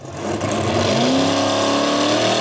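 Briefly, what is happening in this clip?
Gasoline 4x4 pulling trucks running at full throttle while dragging a pulling sled, in separate runs cut together.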